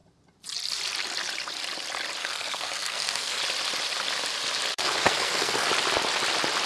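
Raw chicken pieces going into a wok of hot oil: about half a second in the oil bursts into a loud sizzle, then keeps up a dense, steady crackling as the chicken deep-fries.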